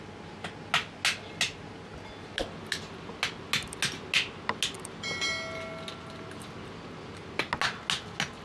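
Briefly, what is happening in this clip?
Walnuts being cracked open with a small hammer: sharp cracks and knocks in quick bursts of several strikes, with pauses between the bursts.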